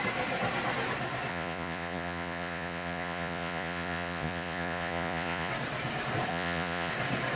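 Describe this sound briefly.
Diesel-hauled passenger train running, heard from on board: a steady rumble of wheels and running gear over a low hum, with a thin high whine rising slowly in pitch throughout.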